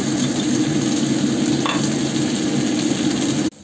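Diced meatloaf and potatoes frying in a nonstick wok, a steady sizzle that cuts off suddenly near the end.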